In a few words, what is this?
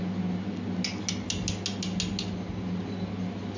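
parakeet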